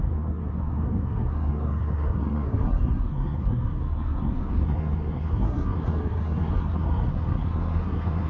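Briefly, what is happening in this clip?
Interior sound of a Volkswagen Golf 8's 1.5 TSI four-cylinder petrol engine and tyres while driving: a steady low hum and road rumble.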